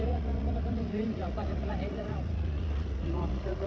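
Steady low rumble of wind and road noise from riding a motorbike, with a person talking over it.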